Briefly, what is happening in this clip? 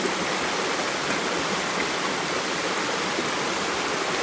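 Steady rushing of a nearby stream or river, an even wash of water noise with no breaks.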